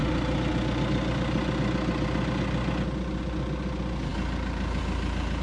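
Caterpillar 420E backhoe loader's diesel engine idling steadily, easing slightly about two and a half seconds in.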